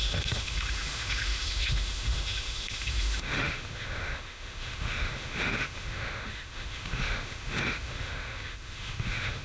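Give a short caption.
Kayak paddling.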